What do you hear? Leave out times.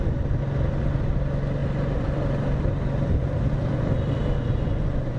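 Motorcycle engine running steadily at cruising speed, with road noise, heard from the rider's seat.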